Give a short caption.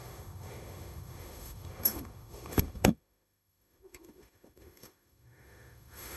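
Steady low outdoor rumble with a few sharp clicks.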